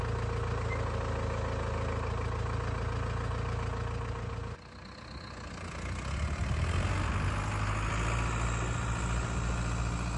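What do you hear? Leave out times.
Case IH 845XL tractor's diesel engine idling steadily.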